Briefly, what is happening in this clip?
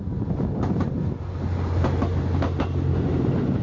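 Twilight Express Mizukaze (JR West 87 series) passing close at a steady, unhurried speed. Its wheels click repeatedly over the rail joints as carriage after carriage goes by, over a steady low drone.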